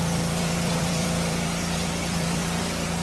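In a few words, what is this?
engine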